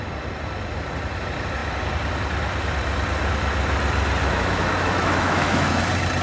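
Car engine running and tyres rolling on the street as a Hyundai saloon drives slowly up and pulls in, growing louder over the first five seconds.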